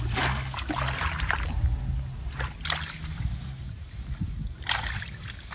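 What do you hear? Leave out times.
Shallow muddy water sloshing and splashing in short bursts at irregular intervals, as hands grope through mud and puddles for fish.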